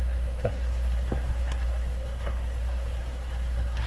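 Steady electrical mains hum, with a few faint light ticks of a marker writing on a whiteboard.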